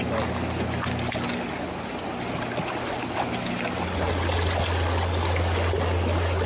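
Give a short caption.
Steady rush of running stream water.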